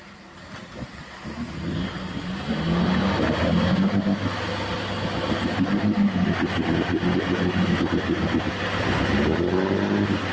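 Suzuki Katana 4x4 engine revving hard, the pitch rising and falling, as a stuck off-roader is winched out of deep mud. It starts quieter and grows louder about two seconds in.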